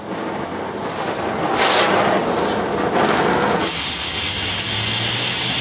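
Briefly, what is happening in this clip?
Gas torch flame hissing steadily as it heats a steel bar clamped in a vise.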